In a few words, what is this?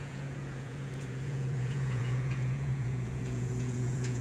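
vehicle engine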